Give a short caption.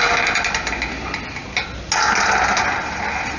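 Metal clicks and short runs of rapid clicking from an Industry 9 bicycle hub being reassembled by hand with tools.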